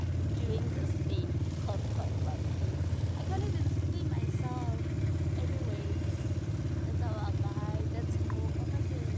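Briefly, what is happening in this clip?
Quad bike engine running steadily, with people talking over it.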